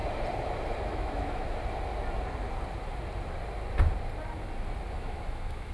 Outside the station, Sony PCM D50 + Soundman OKM II
Taibao City, Chiayi County, Taiwan, 26 July 2013, 19:56